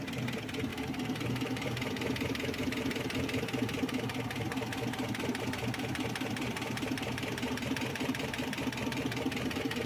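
GAZ-53 truck's ZMZ V8 petrol engine idling steadily, heard up close from the engine bay. The seller calls the engine new and needing no work.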